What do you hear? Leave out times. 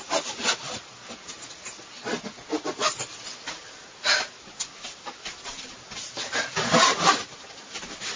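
Clothes and a soft-sided suitcase being handled during packing: fabric rustling and handling noises in irregular bursts.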